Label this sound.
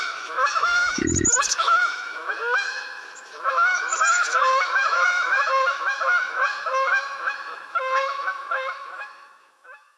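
waterfowl flock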